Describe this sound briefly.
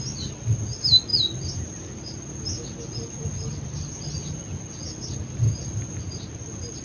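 Insects trilling steadily at a high pitch, cricket-like, with many short bird chirps scattered throughout.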